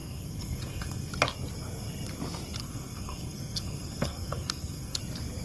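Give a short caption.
Steady chorus of night insects such as crickets, with evenly pulsing high chirps. Scattered clicks and knocks of people eating by hand from plates and a spoon, and a couple of brief vocal sounds.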